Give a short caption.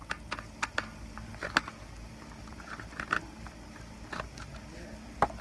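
Irregular sharp clicks and light knocks from a screwdriver and a plastic power strip casing being handled as the casing's last screw is backed out.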